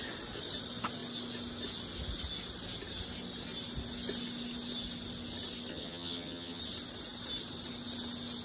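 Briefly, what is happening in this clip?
A steady, high-pitched drone of insects calling together in a dense, finely pulsing chorus.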